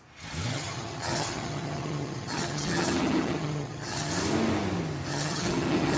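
1972 Buick Skylark engine starting about half a second in, then revved up and dropped back three times. The revs rise and fall in slow, even waves. It runs on a new hose fitted in place of a cracked one that was leaking air.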